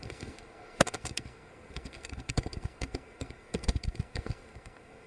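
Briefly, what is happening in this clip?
Typing on a computer keyboard: a run of irregular key clicks.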